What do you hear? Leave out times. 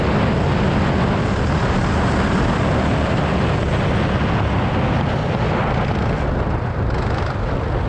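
Go-kart engine running under throttle, heard from the driver's seat as the kart laps the track. The sound is loud and continuous, and its pitch shifts a little with the throttle through the corners.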